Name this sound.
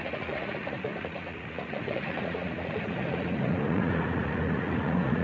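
aircraft engine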